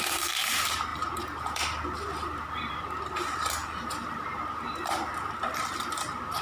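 Brown paper plant wrapping rustling and crinkling as it is handled and pulled off a plant, loudest in a short burst under a second in, followed by a few sharp crackles.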